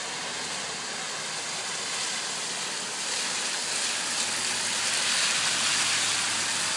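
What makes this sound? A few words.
car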